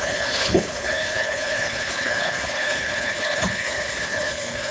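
Electric hand mixer running steadily, its beaters whipping powdered-sugar icing in a glass bowl, with two brief knocks along the way.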